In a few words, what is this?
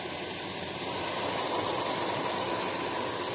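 hiss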